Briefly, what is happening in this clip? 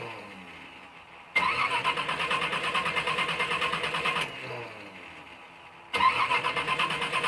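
A car engine being started.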